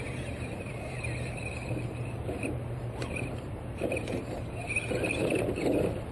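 Radio-controlled scale crawler truck climbing a log, its electric motor giving a faint whine, then scraping and knocking against the wood as it tips over, the loudest knock about five and a half seconds in.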